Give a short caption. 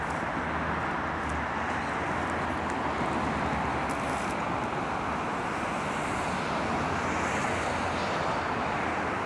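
Steady road-traffic roar.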